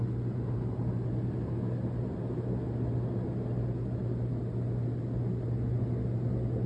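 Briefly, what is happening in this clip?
HydroMassage dry-hydrotherapy bed running.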